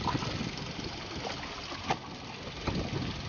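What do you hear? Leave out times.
Boat's outboard motor idling under a steady wash of wind and water noise, with a few short knocks.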